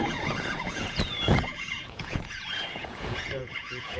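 Close handling noise from an angler fighting a hooked fish with a spinning rod in a canoe: his arm and clothing rub against the microphone, with irregular knocks and a couple of heavier thumps about one and a half seconds in. A short high falling whistle repeats about three times.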